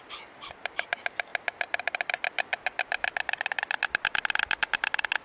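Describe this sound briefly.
A pair of white storks bill-clattering on their nest: a few slow clacks.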